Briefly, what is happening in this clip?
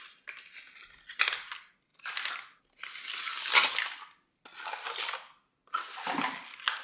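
Plastic fashion dolls and small plastic toy accessories being handled, moved and set down on a mat.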